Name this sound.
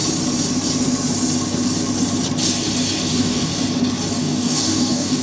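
wood lathe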